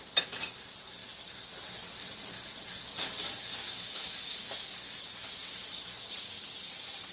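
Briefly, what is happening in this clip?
Mahi mahi fillets sizzling in a hot skillet, a steady hiss.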